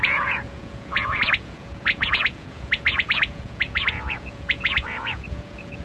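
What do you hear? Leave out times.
Male rain quail (black-breasted quail, 'kali kirak batera') calling.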